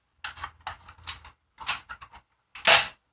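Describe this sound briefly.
Snap-together plastic clips of a Viewsonic VP211b monitor's bezel and back cover popping loose as a screwdriver pries along the seam: a string of sharp, irregular clicks and snaps.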